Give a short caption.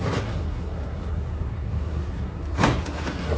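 Scattered knocks and rustles, with a steady low hum beneath, as the netted, lit sculpture is handled with ropes and cables.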